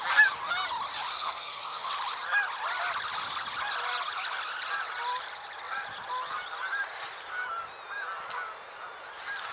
Washington Park, South Doctor Martin Luther King Junior Drive, Chicago, IL, USA - Washington Park with Gendyn Plus Geese
recorded 11/05/2012 with Nick Collins' iGendyn iphone app